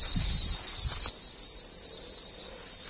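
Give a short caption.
Steady, high-pitched chorus of insects chirring in the orchard grass and trees.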